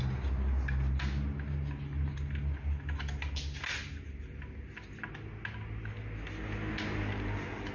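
Plastic clicks and rattles of an espresso machine's brew unit being handled and fitted back into the machine, with one sharp click about three and a half seconds in.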